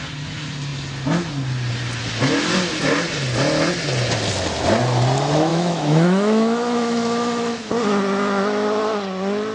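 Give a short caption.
Rally cars passing one after another on a loose gravel forest stage, with cut breaks between passes. Each engine revs hard, its note climbing and dropping repeatedly through quick gear changes over the hiss of tyres and thrown gravel.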